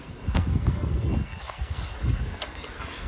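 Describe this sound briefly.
Footsteps on a paved road: a run of irregular light taps and scuffs from people walking.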